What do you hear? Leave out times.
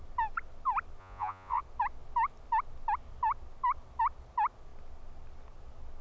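A run of turkey yelps.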